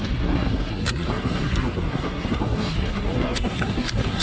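Wind buffeting the microphone, a steady low rumble, with a few sharp clicks about a second in and several more near the end.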